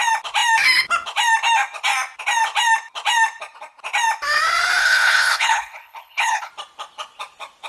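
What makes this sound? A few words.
chicken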